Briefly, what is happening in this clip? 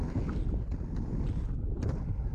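Three-wheel inline skates with 110 mm wheels rolling over rough asphalt in a steady rumble, with wind buffeting the microphone.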